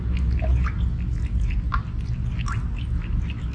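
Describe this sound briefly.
A cat lapping water from a thin stream out of a faucet: a quick run of small wet tongue clicks.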